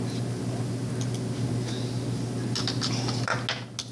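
Steady low hum of room noise, with a few light clicks and taps about two and a half seconds in, as of small objects handled on a table.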